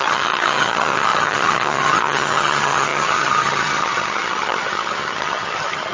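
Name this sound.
vehicle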